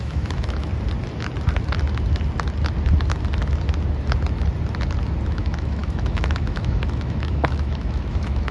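Outdoor ambience: a steady low rumble under many scattered, irregular crackling ticks.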